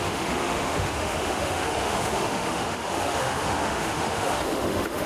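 Steady rush of a fast mountain river running over boulders, with wind buffeting the microphone as a fluttering low rumble.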